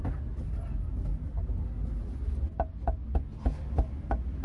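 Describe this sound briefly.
Cleaver chopping roast meat on a wooden block.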